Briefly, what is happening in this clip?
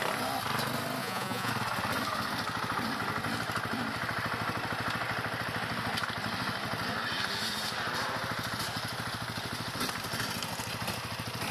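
Several enduro dirt bike engines running and revving.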